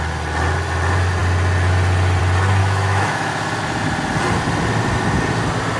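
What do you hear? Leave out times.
John Deere 6615 tractor's diesel engine running, its speed set through a newly fitted cable throttle.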